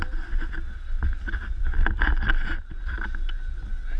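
Wind buffeting the microphone of a camera high on an exposed platform, a steady low rumble, with scattered knocks and clicks from handling around the camera.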